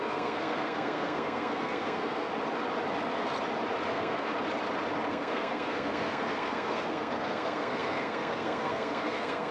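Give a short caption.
Grand Trunk diesel freight locomotives passing close by at a steady pace, their engines running and their wheels rolling on the rails in an even, continuous din.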